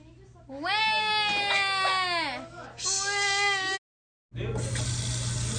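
A high-pitched wailing cry, one long cry that falls away at its end and then a shorter one. After a brief silence, a faucet starts running steadily into a stainless steel sink.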